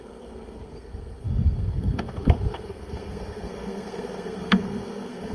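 Honeybees buzzing steadily around and inside a hive box holding a colony cut out of a tree. A few light knocks and some low handling rumble come partway through.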